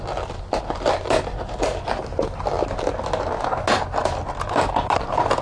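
Stiff clear plastic blister pack being cut open by hand: the plastic crinkles, with sharp snips and clicks scattered irregularly throughout.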